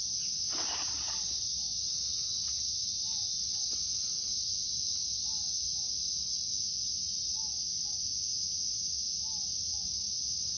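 Steady high-pitched drone of an insect chorus, with a short animal call repeating irregularly, often in pairs. About half a second in there is a brief splash as the cast net lands on the pond.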